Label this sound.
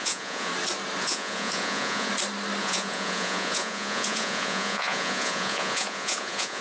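wood handling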